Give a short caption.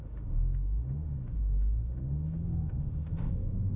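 A Mazda 5's 2.0-litre four-cylinder petrol engine heard from inside the cabin over tyre and road noise.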